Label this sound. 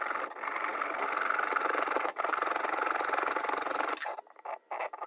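hand saw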